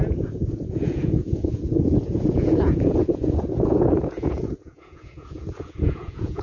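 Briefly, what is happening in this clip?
Dogs playing, with low growling vocal sounds over rustling.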